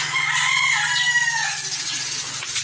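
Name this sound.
rooster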